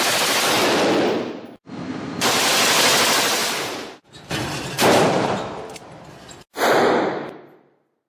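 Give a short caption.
Gunfire.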